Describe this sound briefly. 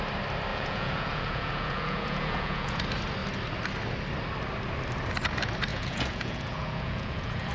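2017 Polaris RZR High Lifter 1000's parallel-twin engine running steadily under way, with tyre and wind noise on a dirt road.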